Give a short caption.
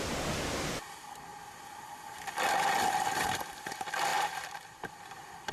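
Steady rushing hiss of wind and water aboard an ocean-racing sailing yacht.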